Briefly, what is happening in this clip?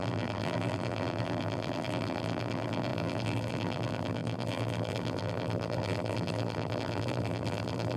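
White Cap VG2200LJG automatic steam capper running under power: its drive gearing and tabletop conveyor chain make a loud, steady mechanical sound with several steady tones layered through it.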